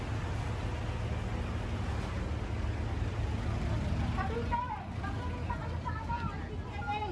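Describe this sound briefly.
Engine of a parked fire truck running steadily with a deep rumble.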